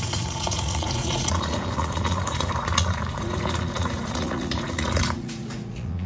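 Boiling water poured in a thin stream into a glass bowl of raisins, splashing as the bowl fills; the pour stops about five seconds in.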